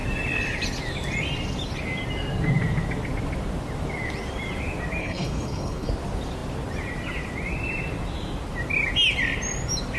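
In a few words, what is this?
bird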